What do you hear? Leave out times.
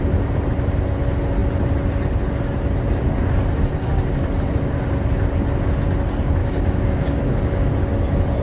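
Volvo B7TL double-decker bus heard from inside the lower deck while driving at a steady speed: the engine's low rumble with a constant vacuum-cleaner-like whine, the "hoover" sound these buses are known for.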